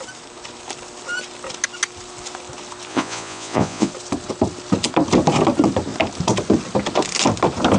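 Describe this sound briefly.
Curly pony's hooves walking on a dirt trail.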